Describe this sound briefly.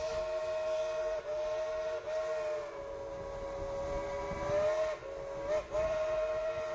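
Dollywood Express steam locomotive's whistle blowing one long, loud blast of several tones sounding together.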